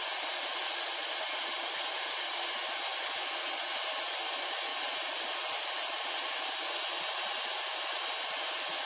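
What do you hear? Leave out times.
Electric heat gun blowing steadily, a continuous rushing hiss with a faint whine. It is held on the frost-covered end of a liquid-nitrogen supply hose to thaw the frozen connector so it can be unscrewed.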